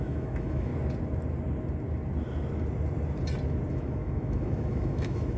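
Steady low rumble of a lorry's diesel engine and road noise heard inside the truck cab while driving, with a few faint ticks.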